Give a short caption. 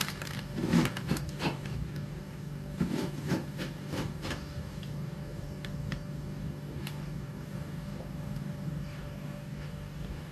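Plastic packaging crinkling and rustling.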